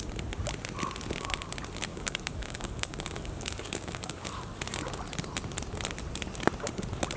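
Campfire crackling and popping, a dense run of irregular sharp snaps.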